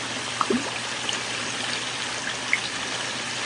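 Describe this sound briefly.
Steady running water trickling and splashing into a koi pond.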